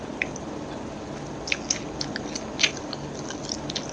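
Close-miked chewing of a buttery olive-spread sandwich, with a scattering of short, sharp crunchy crackles; the loudest comes nearly three seconds in.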